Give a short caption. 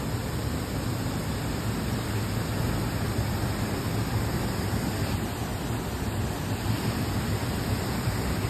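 Waterfall pouring over rock into a pool: a steady rush of falling water.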